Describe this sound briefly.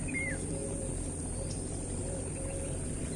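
Small birds chirping repeatedly in short calls over a steady low outdoor background hum.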